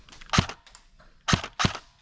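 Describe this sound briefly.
Airsoft guns firing single shots.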